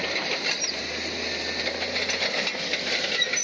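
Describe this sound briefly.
Heavy diesel earthmoving machinery working: engines running under load, with a low drone that drops out and returns several times as the throttle changes.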